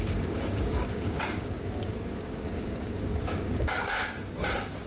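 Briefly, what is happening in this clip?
Food sizzling steadily in pans on a stovetop.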